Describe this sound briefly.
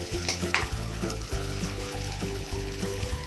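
Semolina-and-rice-flour-coated Bombay duck (bombil) pieces shallow-frying in hot oil in a pan, sizzling and crackling steadily.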